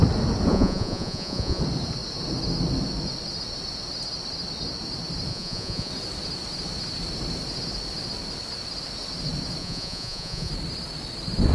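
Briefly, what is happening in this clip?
Thunderstorm: steady rain fading in.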